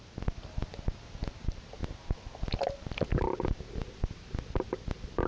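Underwater recording: a rapid, irregular run of dull knocks and clicks, with bursts of gurgling bubbles about two and a half seconds in and again near the end.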